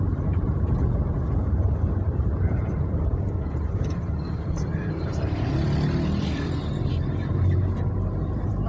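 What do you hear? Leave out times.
Steady low engine and road rumble heard from inside the cabin of a manual-transmission Daihatsu car driving slowly.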